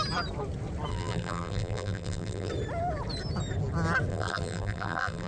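A flock of Canada geese honking, with a run of three loud honks near the end.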